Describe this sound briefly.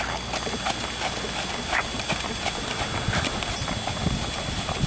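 A ridden horse trotting on a sand arena: hoofbeats in the sand, with occasional sharper clicks.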